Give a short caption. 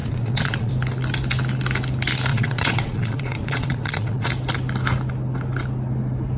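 Plastic foil food pouch being opened and handled: irregular crinkling and crackling of the packaging.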